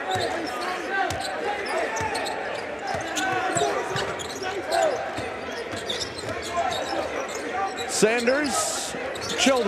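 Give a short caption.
A basketball is dribbled on a hardwood court during live play, with short bounces all through. Players' and spectators' voices fill the arena around it.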